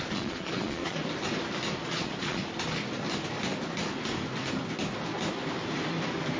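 TT-scale model freight train running along the layout track, its wheels clicking over the rail joints at about three clicks a second over a steady low running hum.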